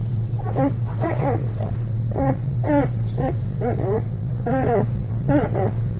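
Newborn Newfoundland puppies squeaking and whimpering: about ten short, wavering high cries in quick succession over a steady low hum.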